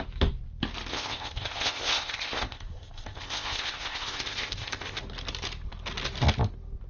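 Tissue paper rustling and crinkling as it is pulled back and unfolded inside a cardboard shoebox, with a few short knocks from the box being handled.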